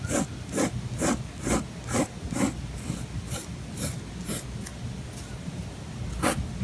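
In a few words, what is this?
pencil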